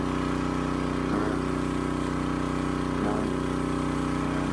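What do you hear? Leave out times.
Gas-engine pressure washer running steadily at full throttle while its spinning surface cleaner sprays concrete, adding a faint hiss of water spray.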